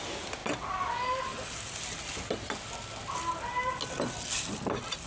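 A spoon knocking sharply against a mortar several times as ingredients are dropped in, with chickens clucking faintly in the background.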